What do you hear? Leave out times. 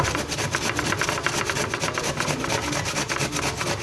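Raw potato being grated on a metal box grater: quick, even rasping strokes, one after another.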